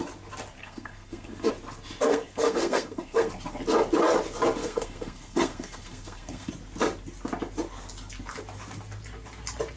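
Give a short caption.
Two beagles at their food: short bursts of sniffing and eating noises.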